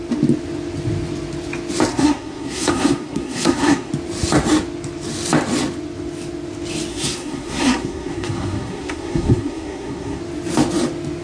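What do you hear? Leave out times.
Kitchen knife slicing and chopping a small onion on a plastic cutting board, a string of irregular sharp taps as the blade meets the board. A steady low hum runs underneath.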